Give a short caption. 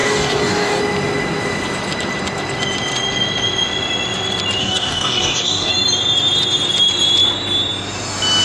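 SBB RABe 522 (Stadler FLIRT) electric multiple unit rolling along a platform close by. Steady high whine and wheel squeal with shifting high tones over the running noise, slowly fading.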